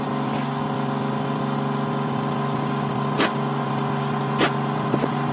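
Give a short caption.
An air compressor runs with a steady hum while a pneumatic nail gun fires sharp single shots into plywood, about eight in all, spaced irregularly.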